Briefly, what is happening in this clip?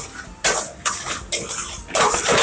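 A metal ladle scraping and knocking against a frying pan as onions, ginger, garlic and chilli are stirred and sizzle in hot coconut oil.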